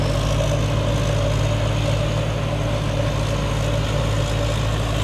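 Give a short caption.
Crawler rice combine harvester's diesel engine running steadily under load, with the threshing machinery whirring as it harvests rice.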